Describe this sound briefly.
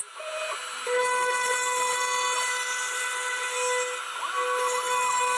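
Homemade CNC machine's spindle whining steadily as a small end mill cuts a slot through thin aluminium plate, with the feed rate set too fast.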